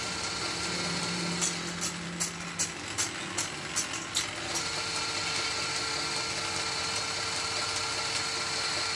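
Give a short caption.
Electric wood lathe running steadily with a constant hum as it spins a turned wooden bed leg being hand-polished.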